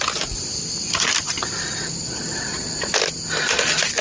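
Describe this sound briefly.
Durian fruits being packed into a woven basket: irregular knocks and scrapes of the spiky husks against the weave. A steady high insect drone runs underneath.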